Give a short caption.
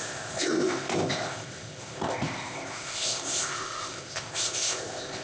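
Martial-arts throws and takedowns on padded mats: several thumps of bodies hitting the mat.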